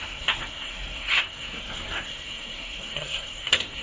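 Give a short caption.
Steam locomotive No. 403 standing at rest, hissing steam steadily with short, irregular bursts of louder hiss.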